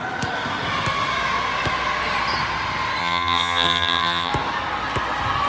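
Volleyballs bouncing on a hard gym floor, irregular thuds about every half second, over steady crowd chatter echoing in a large hall.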